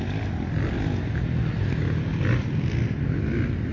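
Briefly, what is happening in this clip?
Motocross dirt bike engines revving and easing off as riders pass over the track, the pitch rising and falling with the throttle.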